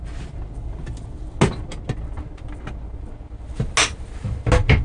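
Clicks and knocks of cabinet doors and latches being opened and shut in a van's built-in kitchen cabinetry. One knock comes about one and a half seconds in, the loudest about four seconds in, then two quick ones close together near the end, over a low steady hum.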